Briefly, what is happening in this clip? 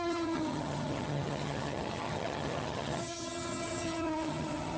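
Indian Railways train horns sounding three long blasts.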